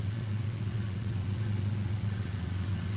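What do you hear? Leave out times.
Diesel freight locomotive approaching with its engine running in a steady low drone that grows slowly louder.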